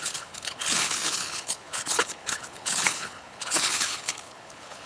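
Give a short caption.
A knife spine scraped down a ferrocerium rod in a series of about seven quick scrapes, throwing sparks onto wood shavings to light them.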